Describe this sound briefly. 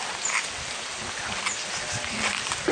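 Lion cubs feeding on a carcass, with scattered faint crunching clicks as they chew, under faint murmured voices.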